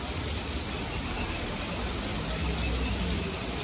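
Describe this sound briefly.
Heavy tropical-storm rain pouring steadily onto the street, pavement and parked cars, a dense even hiss of water.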